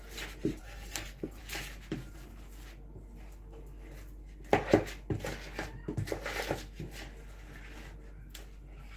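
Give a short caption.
Spatula scraping banana bread batter out of a plastic mixing bowl and spreading it in a foil baking tray: irregular scrapes and soft knocks.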